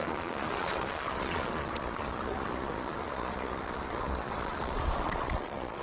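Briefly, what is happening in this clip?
Small waves washing and breaking around shallow rocks, with wind on the microphone.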